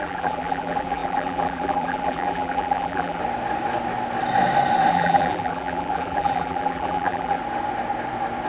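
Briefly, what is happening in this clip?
Victor lathe running under power, turning a spray-welded motor shaft with a carbide insert.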